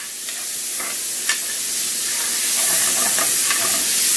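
Diced chicken, onion, bell pepper and tomato sizzling in a stainless steel frying pan over a high gas flame, with a steady hiss. A metal spoon stirring them clinks against the pan a few times, most sharply near the start and about one and a half seconds in.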